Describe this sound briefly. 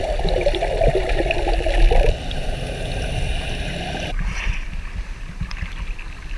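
Underwater sound picked up through an action camera's housing: water gurgling and sloshing over a steady low rumble.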